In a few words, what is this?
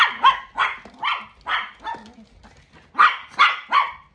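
dog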